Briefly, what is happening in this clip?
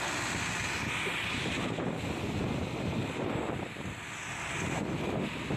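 A large truck's engine running steadily close by, under a continuous rushing noise.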